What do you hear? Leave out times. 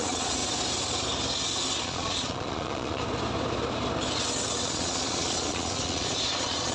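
Homemade engine-driven srekel sawmill ripping freshly felled teak.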